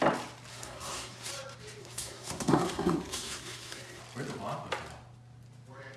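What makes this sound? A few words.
plastic bag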